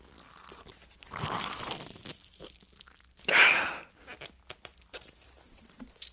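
Mini watermelon's rind crunching and tearing as it is pried apart by hand, the flesh starting to juice. There are two louder crunching bursts, about one and a half seconds in and around three and a half seconds, then a run of small cracks and clicks.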